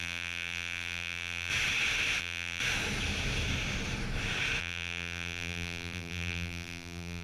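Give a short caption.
Polaris Switchback Pro-R snowmobile's two-stroke engine at low, uneven revs.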